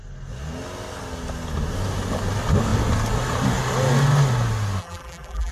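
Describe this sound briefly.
Lada Niva engine revving hard as its wheels churn through creek water and mud, with splashing throughout.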